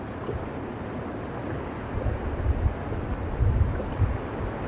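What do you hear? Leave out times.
Wind blowing across open lake water, buffeting the microphone in gusts of low rumble, over a steady rush of small waves.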